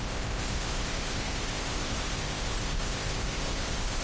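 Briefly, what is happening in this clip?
Steady, even hiss: the amplified noise floor of a microphone preamp at high gain, fed by a 150-ohm XLR dummy load through a shielded XLR cable and boosted 40 dB. The hiss holds even with no hum or buzz coming through, a sign that the cable is picking up no noticeable RFI/EMI interference.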